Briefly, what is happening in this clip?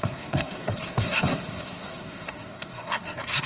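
Kitchen knife chopping through a cleaned sea cucumber onto a wooden cutting board.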